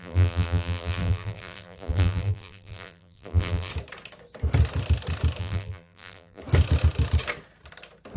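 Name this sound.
motorcycle engine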